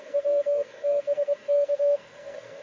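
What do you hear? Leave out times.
Morse code (CW) signal received on a 20-meter amateur radio receiver.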